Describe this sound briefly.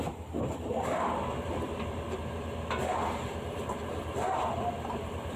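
Repair-shop noise as a jack is handled beneath a car on a lift.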